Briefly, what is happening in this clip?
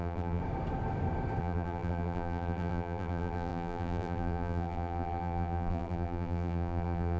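Solaris Urbino II 18 articulated city bus running steadily: a low diesel drone with a thin whine from the drivetrain and ZF Ecomat automatic gearbox.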